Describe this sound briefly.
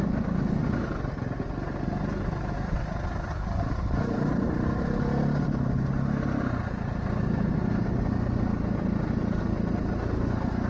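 A vehicle's engine running under way, steady with slow swells in loudness.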